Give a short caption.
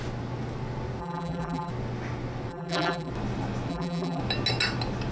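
Dishes and cutlery clinking and knocking now and then.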